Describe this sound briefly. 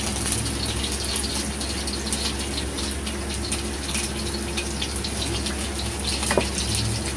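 Hot cooking oil sizzling and crackling steadily in frying pans, with potato slices and breaded chicken pieces frying.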